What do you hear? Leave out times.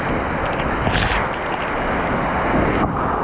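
Rushing water and an inflatable tube skimming down a funnel water slide, heard as a steady rumbling noise with wind buffeting the action camera's microphone.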